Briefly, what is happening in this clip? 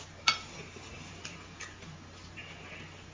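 Noisy slurping of noodles and soup broth in repeated bursts, with chopsticks clicking against a glass bowl in between and a low steady hum underneath.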